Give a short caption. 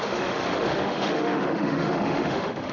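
Learjet's twin jet engines roaring during a low aerobatic pass.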